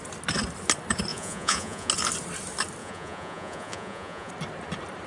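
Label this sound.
campfire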